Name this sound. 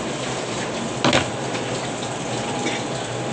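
kitchen knife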